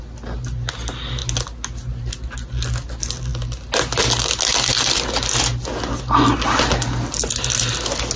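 Plastic packaging being torn and crinkled off a DVD set, with small clicks and handling noise; the tearing is loudest from about four to five seconds in.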